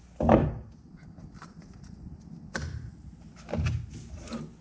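Cardboard knife box being opened by hand: the paper sleeve slides off with a thump about half a second in, then a sharp click near three seconds and a few knocks as the knife is lifted out of its box insert.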